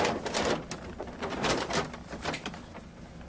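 Rustling handling noises: a run of short, irregular scrapes and crinkles, several a second, fading slightly toward the end.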